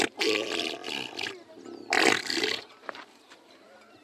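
A man blowing hard into a cow's vulva in three breathy blasts of air, the second the longest. This is done to a cow that has lost its calf, to bring down its milk.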